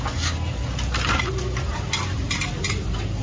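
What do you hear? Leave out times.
Metal spatulas scraping and clacking irregularly on a large flat iron griddle, a dozen or so short strokes, while green mussel omelettes (hoi tod) sizzle in hot oil. A low steady hum runs underneath.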